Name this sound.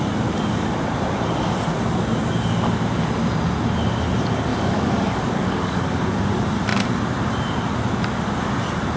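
traffic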